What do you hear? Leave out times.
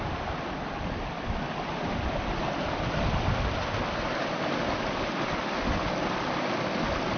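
Brook in spring flood.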